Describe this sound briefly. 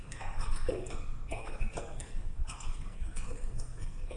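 Computer keyboard typing.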